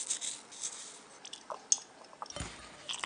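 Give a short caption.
Hand food preparation in a kitchen: water handling, rubbing and scraping with scattered knocks.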